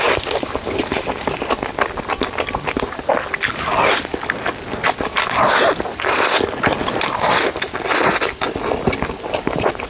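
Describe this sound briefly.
Close-miked biting and chewing of a large, oily pork-belly zongzi of sticky glutinous rice: many short, irregular wet bites and chews follow one another.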